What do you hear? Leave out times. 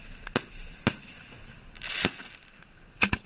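Fireworks display at the firing line: aerial shells launching from hand-lit mortar racks and bursting.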